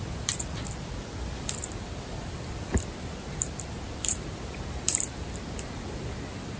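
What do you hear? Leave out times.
A cat batting a wand toy about on a hard floor: about ten brief, high-pitched clicks and taps at irregular intervals.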